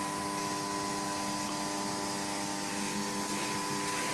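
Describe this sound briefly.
Steady electrical hum made of several even tones under a low hiss.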